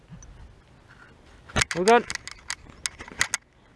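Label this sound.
cheering person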